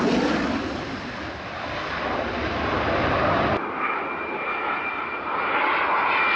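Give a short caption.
A US Air Force F-35 Lightning II's single F135 jet engine running loud on a low landing approach: a steady roar with a high whistle that slowly falls in pitch, and a sweeping, swirling tone as the jet comes near.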